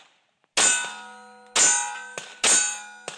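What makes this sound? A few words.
gunshot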